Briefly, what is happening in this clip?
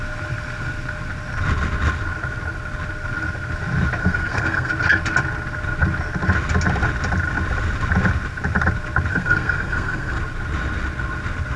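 Sailing yacht under way: water rushing along the hull with wind on the microphone.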